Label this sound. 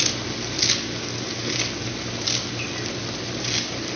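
frying food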